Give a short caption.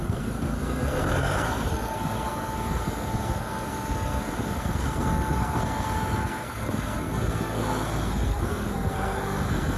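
A John Deere 5055D tractor's three-cylinder diesel engine running steadily.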